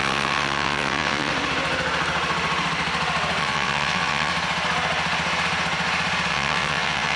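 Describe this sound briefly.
2017 Honda CBR300R's 286 cc single-cylinder engine, all stock, idling steadily just after being started.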